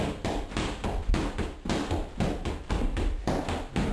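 Boxing gloves striking a focus mitt in a fast run of slapping punches, about five a second.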